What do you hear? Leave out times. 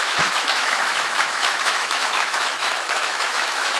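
A large audience applauding steadily after a talk.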